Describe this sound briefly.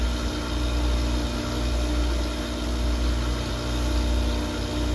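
Steady low electric-motor hum with a faint steady drone above it, from shoe-repair shop machinery running.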